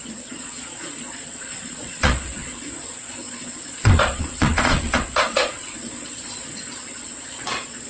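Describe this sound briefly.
Steady high-pitched insect chirring.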